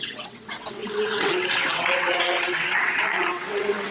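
Water sloshing and splashing in a baptistry pool as a person is raised from immersion and wades through waist-deep water, with voices underneath.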